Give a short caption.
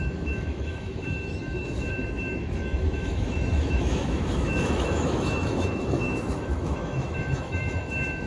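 Tank cars of an ethanol unit train rolling steadily past at close range, their wheels rumbling on the rails, with a faint steady high whine running alongside.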